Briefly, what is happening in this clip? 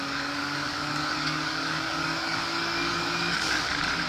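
Car engine heard from inside the cabin at speed on track.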